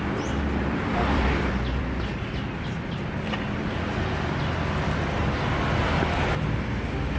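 Steady outdoor background noise with a low rumble, typical of road traffic, with a few short bird chirps.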